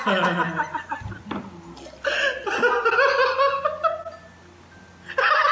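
A man laughing hard in fits: a burst of laughter at the start, a longer run from about two to four seconds in, a short lull, then more laughter near the end.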